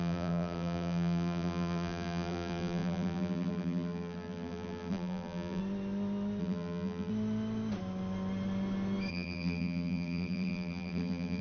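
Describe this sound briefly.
Hyundai i30 N TCR race car's turbocharged four-cylinder engine heard from inside the cockpit at racing speed, revving up and stepping down in pitch at each gearshift through braking and acceleration.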